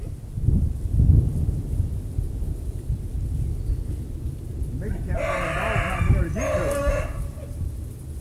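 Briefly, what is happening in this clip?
Beagles baying as they run a rabbit through the briars.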